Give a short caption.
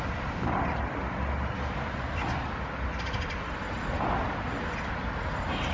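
Steady outdoor rumble and hiss.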